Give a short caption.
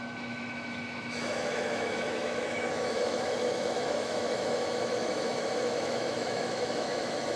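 Precision Matthews metal lathe running with a steady gear whine.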